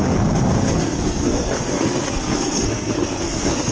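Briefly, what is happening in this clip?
A snowboard sliding and scraping over packed snow during a run, mixed with steady wind rushing over the microphone.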